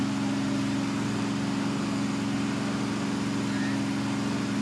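Steady low hum of a running motor, even and unchanging, with a faint short high chirp about four seconds in.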